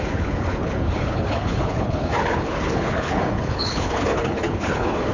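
Double-stack intermodal freight train rolling past at close range: a steady rumble of steel wheels on rail, with clanks from about 2 seconds in and a few short, high wheel squeals.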